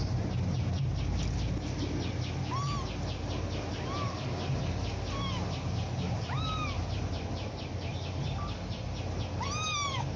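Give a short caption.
Kittens mewing.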